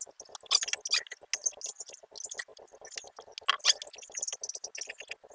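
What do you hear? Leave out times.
Pencil scratching on a wooden board in quick, dry strokes.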